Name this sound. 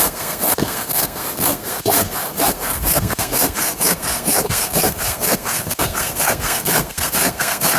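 hand saw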